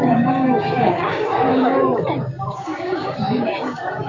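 Many people talking at once close by: the overlapping chatter of a crowd of spectators.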